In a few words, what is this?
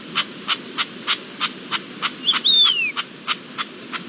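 ticking, bird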